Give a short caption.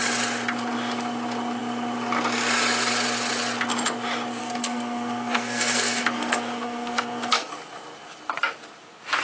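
Benchtop drill press humming as a countersink bit cuts into birch plywood.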